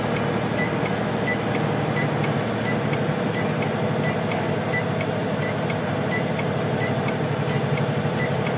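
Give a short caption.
Heavy truck's diesel engine running steadily, heard from inside the cab.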